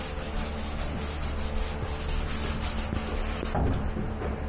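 Chalk being wiped off a blackboard with a duster in quick back-and-forth scrubbing strokes, which stop about three and a half seconds in. Right after them comes a single sharp knock.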